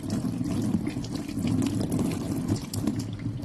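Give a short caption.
Kitchen tap running into a stainless steel sink, the water splashing over hands as vegetables are rinsed under the stream.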